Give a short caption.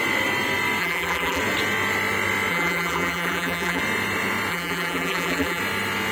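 Steady electric buzzing hum with a thin, high whine held at nearly one pitch over it.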